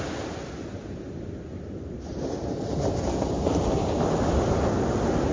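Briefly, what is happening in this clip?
Ocean surf breaking and washing up a sandy beach: two long rushing swells of wave noise.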